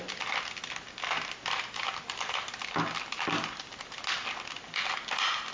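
A 2x2 mini Rubik's cube being turned quickly through an algorithm: a rapid, irregular run of plastic clicks and clacks as its layers rotate, with a few louder clacks about halfway through.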